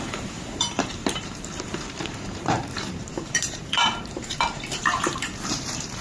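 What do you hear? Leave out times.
Metal spoons scraping and clinking against a metal roasting pan while a whole roast chicken is pulled apart: scattered light clicks and scrapes.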